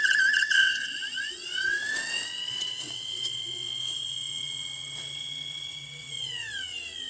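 Hard drive's brushless spindle motor, run without its controller, whining. The high tone warbles at first, glides up over about two seconds as the hub spins up, holds steady, then falls away about six and a half seconds in as the motor slows.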